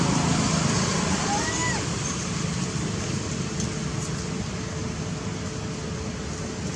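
Outdoor ambience: a steady low rumble and hiss, with a short bird chirp about one and a half seconds in and a brief sharp squeak near the end.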